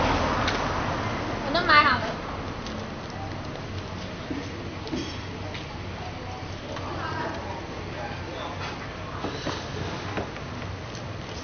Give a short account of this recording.
A small village in the evening, Traffic Sound, Zoom H2n MS +XY